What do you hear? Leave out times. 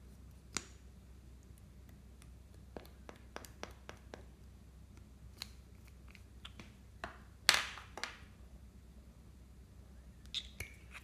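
Hands handling small makeup items and their packaging.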